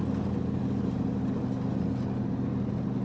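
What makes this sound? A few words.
riding mower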